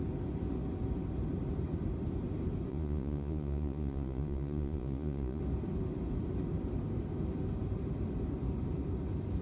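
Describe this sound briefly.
Steady low rumble of engine and airflow noise inside an Airbus A320 airliner cabin in flight, heard at a window seat over the wing, with a faint steady hum on top.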